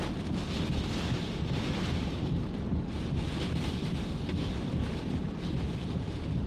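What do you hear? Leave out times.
Hurricane Ian's southern-eyewall winds at their peak, a Category 4 hurricane: driving rain and howling wind that swells in repeated gusts over a heavy low rumble.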